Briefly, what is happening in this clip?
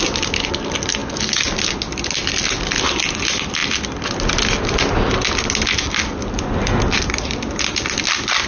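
A lollipop wrapper crinkling as it is twisted and peeled off the candy by hand, in a dense run of quick, irregular crackles.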